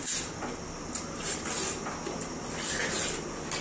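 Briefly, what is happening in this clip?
Watermelon being eaten fast by two people: wet bites, slurping and chewing, with slices and rinds knocking against the table.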